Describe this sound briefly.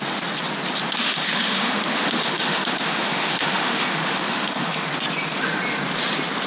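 Light rain pattering faintly, with scattered small ticks throughout.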